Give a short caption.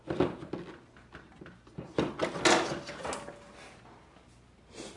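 Hard plastic clicks, knocks and scraping as a Pantum PD-219E toner cartridge is pulled up and out of a laser printer's cartridge bay.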